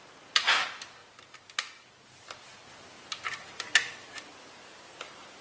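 Irregular light clicks and taps of a spatula scraping ground mackerel paste out of a blender jar into a plastic bowl, a few scattered knocks a second apart with a short scraping rustle about half a second in.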